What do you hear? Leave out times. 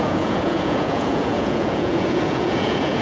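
Steady, even din of a large, high-ceilinged lobby: a constant wash of noise with no distinct events.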